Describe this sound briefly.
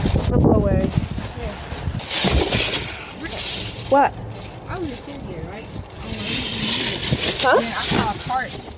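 Wind buffeting the phone's microphone in irregular gusts.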